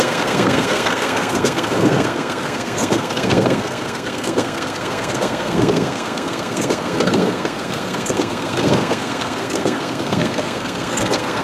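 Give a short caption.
Heavy rain beating on a car's roof and windshield, heard from inside the car.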